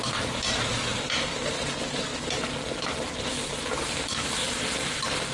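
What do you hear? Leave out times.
Sliced ginger bubbling in thickened sugar syrup in a nonstick wok on medium heat, being made into candied ginger. Wooden chopsticks click sharply against the pan now and then as the slices are stirred.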